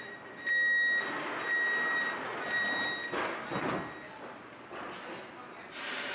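Door-closing warning beeps on a Munich U-Bahn train, a high beep about once a second, growing fainter. About three and a half seconds in, the sliding doors run shut with a brief rush, and a steady hiss starts near the end.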